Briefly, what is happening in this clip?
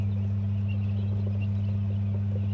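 A brood of newly hatched quail chicks peeping, many short high peeps overlapping without pause. A steady low hum runs underneath.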